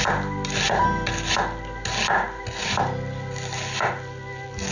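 Chef's knife dicing an onion on a wooden cutting board. The blade knocks the board in a steady rhythm, about seven strokes a little over one a second.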